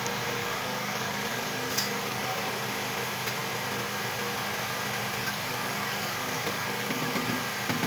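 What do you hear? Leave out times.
Rubber mallet tapping a dark stone strip into place in a tiled wall niche, in short bursts of rapid taps.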